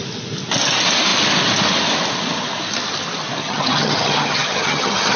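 Small waves washing and sloshing over seaweed-covered shoreline rocks. The sound starts abruptly about half a second in after a quieter opening, rises and falls, and is loudest near the end.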